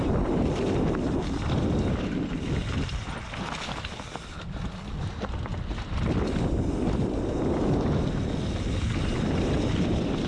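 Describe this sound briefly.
Enduro motorcycle engine running under load off-road.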